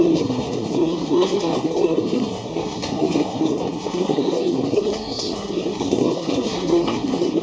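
Many racing pigeons cooing together in a loft, a steady overlapping chorus of low, wavering coos.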